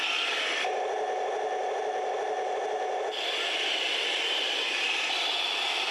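1:16 scale RC tanks running on a concrete floor: a steady grinding scrape of tracks and drive gearing. About half a second in, the sound switches abruptly to a lower, denser whirr for about two and a half seconds, then returns.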